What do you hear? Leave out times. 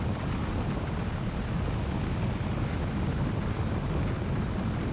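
Steady wind noise on the microphone and road noise from a moving car, a loud, even rush that is heaviest at the low end.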